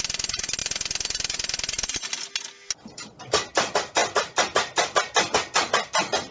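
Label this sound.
power hammer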